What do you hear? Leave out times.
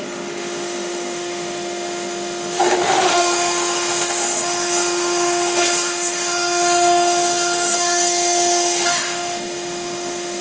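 OMNI 1212 CNC router milling a metal plate.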